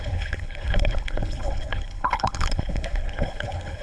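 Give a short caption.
Muffled water gurgling and sloshing picked up underwater through an action camera's waterproof housing, with irregular knocks and thumps as the camera is moved about.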